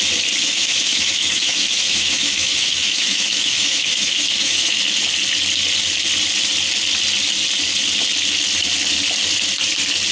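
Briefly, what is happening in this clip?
Fish steaks frying in hot oil in a pan: a steady sizzling hiss with faint crackle.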